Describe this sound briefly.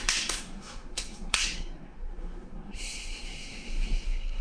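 Kitchen blowtorch being handled: a run of sharp clicks and knocks.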